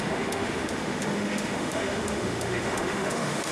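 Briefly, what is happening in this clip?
Steady engine and road noise heard from inside a car while driving.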